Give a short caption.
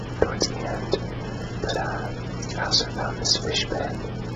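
Close-miked handling of a ribbed, flexible plastic tube as it is bent: irregular soft clicks and crackles.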